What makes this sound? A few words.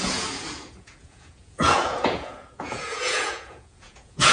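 breathing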